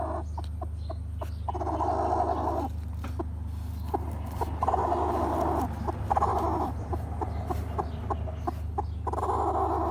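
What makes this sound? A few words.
chicken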